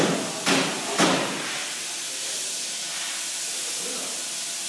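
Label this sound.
welding arc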